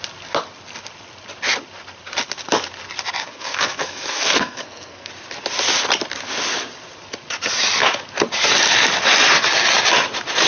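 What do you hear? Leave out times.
Scissors cutting through packing tape on a cardboard box: a long run of irregular snips and scrapes, denser and louder in stretches, with short pauses between.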